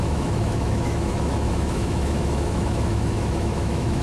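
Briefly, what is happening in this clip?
Cessna 172's engine and propeller heard from inside the cabin on final approach.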